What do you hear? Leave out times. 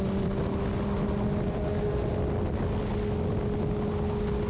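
Motorcycle engine running at a steady highway cruise under heavy wind buffeting on the microphone, its note creeping slowly higher in pitch.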